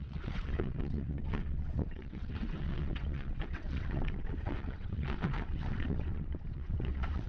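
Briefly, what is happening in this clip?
Strong wind buffeting the microphone of a camera mounted on a small sailing dinghy under way, with water rushing and splashing against the hull in many short splashes.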